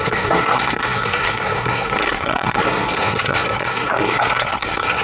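Inside the cab of a Nissan Pathfinder rolling slowly over a snow-covered track: scattered light clicks and knocks over a faint steady hiss, with one louder knock and a short creak about three and a half seconds in.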